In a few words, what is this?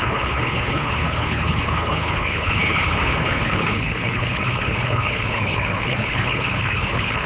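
engine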